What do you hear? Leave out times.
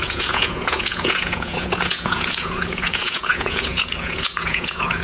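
Close-miked eating of tortilla chips dipped in salsa: crisp, irregular crunching and wet chewing.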